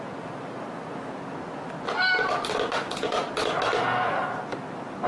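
Cat coin bank toy: a short meow and a quick run of sharp clicks and taps about one and a half seconds in as a cat paws at the box, then a steady whir starting near the end as the toy's lid begins to lift.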